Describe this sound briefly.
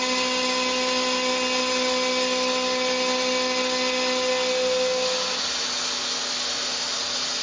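A CNC mill's end mill side-cutting the edge of a cast iron plate.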